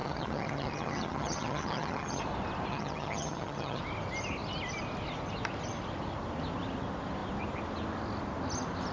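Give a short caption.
Outdoor ambience of many small birds chirping in short repeated calls, over a steady background noise.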